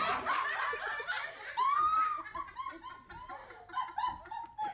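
Loud human laughter: a run of short, repeated laughs, with a high-pitched peak about two seconds in.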